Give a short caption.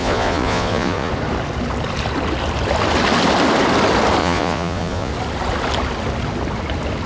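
Ocean waves.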